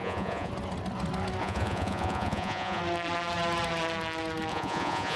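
Pitts S-2S aerobatic biplane's six-cylinder Lycoming engine and propeller running at full power, the pitch sliding steadily down over the last few seconds.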